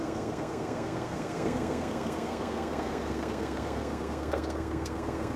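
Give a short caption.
Mercedes G350 engine running at low revs as the SUV crawls along a gravel off-road track.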